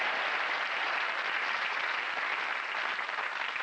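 Studio audience applauding, a steady, even clatter of clapping that holds without a break.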